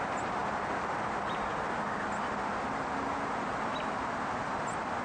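Outdoor ambience: a steady rushing hiss, with a few short, high bird chirps spaced through it.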